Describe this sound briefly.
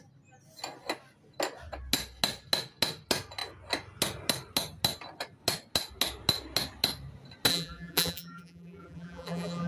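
Hammer blows on metal with a bright ring: a few scattered strikes.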